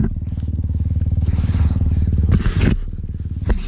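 Yamaha WR250R's single-cylinder four-stroke engine idling steadily while the bike lies where it went down in a crash, with a few scrapes and rustles near the microphone.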